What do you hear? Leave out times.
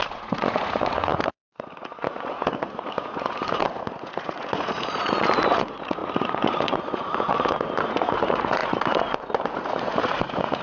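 Dense, continuous popping and crackling of many firecrackers and fireworks going off at once, with a few whistling rockets gliding in pitch.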